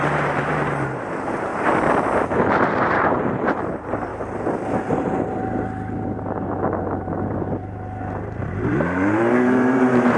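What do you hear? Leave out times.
1100 turbo snowmobile engine running at part throttle.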